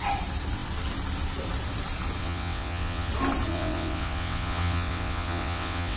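Small pieces of wheat-flour biscuit dough deep-frying in hot oil in a pan: a steady, quiet sizzling hiss.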